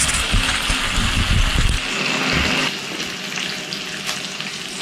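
Bacon sizzling in a non-stick frying pan on a portable gas camping stove, with loud knocks and bumps in the first two seconds as the rashers are moved about with tongs. The sizzle eases a little about three seconds in.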